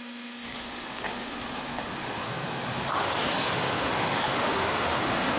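Insects chirring steadily outdoors, with a few faint clicks a little past halfway.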